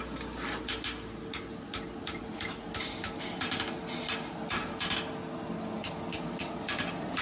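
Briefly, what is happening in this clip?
Farrier's hammer striking a red-hot steel horseshoe held in tongs on an anvil while forging it, over a steady hum.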